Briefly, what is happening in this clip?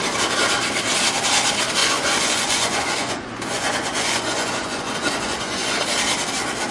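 Sandpaper rubbed back and forth by hand along the flat of a W2 carbon-steel chef knife blade, a steady scratchy rasping.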